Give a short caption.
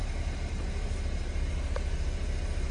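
Chevrolet Camaro engine idling, a steady low rumble heard from inside the cabin.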